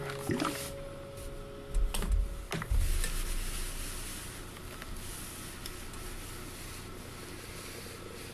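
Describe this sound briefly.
Clothes iron sliding and rubbing over linen-viscose fabric on an ironing board while a seam is pressed open.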